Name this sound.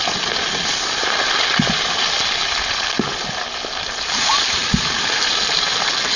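frying food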